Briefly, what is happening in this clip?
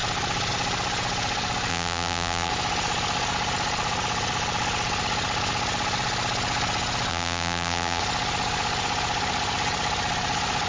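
Dompeng diesel engine of a racing longboat running hard, a loud, steady clattering drone.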